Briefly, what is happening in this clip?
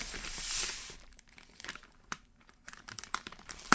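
Plastic courier mailer bag being slit and torn open with a utility knife.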